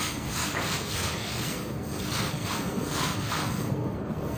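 A broom sweeping with repeated brushing strokes, about two a second.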